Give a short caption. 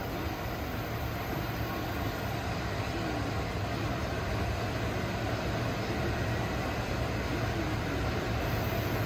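JR Freight EF210 electric locomotive rolling slowly past at close range as it draws in with its train of railcars: a steady hum and rumble from its traction motors and wheels on the rails, growing a little louder as it comes alongside.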